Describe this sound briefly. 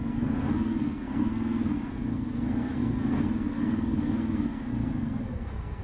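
Audi SQ7's 4.0 TDI twin-turbo V8 diesel running, heard at the quad exhaust tips, revved in a series of short rises and falls in pitch.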